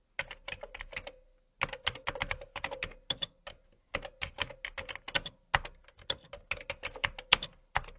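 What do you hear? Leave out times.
Typing on a computer keyboard.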